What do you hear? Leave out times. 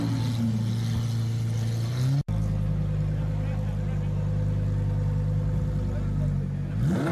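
Lamborghini Huracán Performante's V10 revved hard again and again: about nine sharp rising-and-falling revs in two groups.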